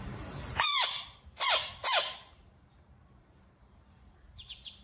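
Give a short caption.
Three loud, short animal calls, each falling steeply in pitch.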